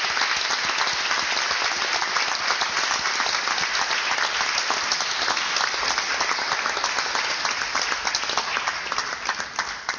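Audience applauding, a dense steady clapping that dies away near the end to a few last scattered claps.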